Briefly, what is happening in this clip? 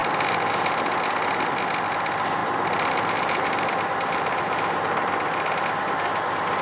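Sightseeing boat's engine running steadily while under way, a constant hum with a faint steady whine over it.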